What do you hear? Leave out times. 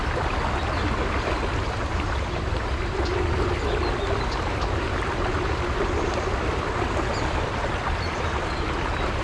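Tour boat underway on a river: its motor runs with a steady low rumble while water rushes along the hull.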